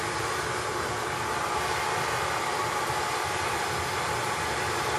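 Small homemade propane forge's burner running with a steady, unbroken rush of noise while steel heats in it. No hammer blows.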